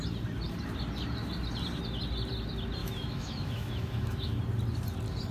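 Small birds chirping, a dense run of short, high chirps one after another, over a steady low rumble.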